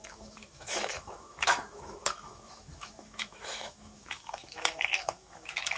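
A person chewing a hand-fed mouthful of rice and fried fish, soft wet mouth sounds with a scattering of short sharp clicks.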